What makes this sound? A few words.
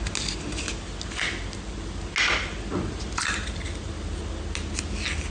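slime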